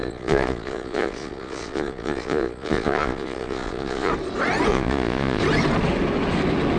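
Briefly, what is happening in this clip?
Onboard sound of a Traxxas E-Revo 2 electric RC monster truck driving over cobblestones: a steady rumble of tyres and chassis rattle.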